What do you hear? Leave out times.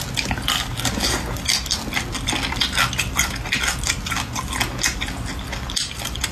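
Close-miked eating: chewing and biting with many irregular wet clicks and smacks, mixed with the crackle of shrimp shell being peeled by hand.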